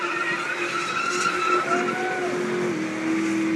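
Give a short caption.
Ford XA Falcon coupe doing a burnout: the engine is held at high revs with the rear tyres spinning and squealing, and the revs dip briefly and climb back several times.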